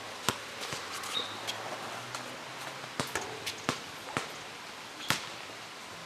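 Basketball bouncing on an asphalt court: about nine separate, unevenly spaced thuds.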